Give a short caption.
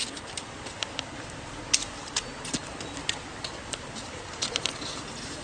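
Thin bamboo poles knocking and clattering against each other as they are handled, picked up and laid down: an irregular string of sharp knocks and rattles.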